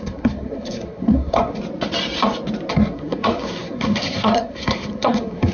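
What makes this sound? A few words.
spoon and pot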